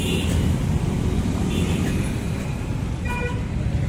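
Road traffic, with engines running steadily and a short vehicle horn toot about three seconds in.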